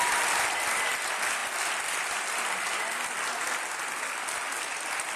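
Crowd of a few dozen people applauding, a dense, even clapping that eases off slightly toward the end.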